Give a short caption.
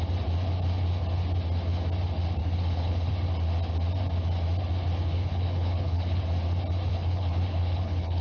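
A drag-racing Camaro's engine, heard from inside the cockpit, running loud and steady at one speed.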